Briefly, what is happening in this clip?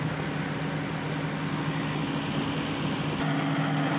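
John Deere 200LC excavator's diesel engine idling steadily, heard close up with the engine compartment open, as a steady low hum.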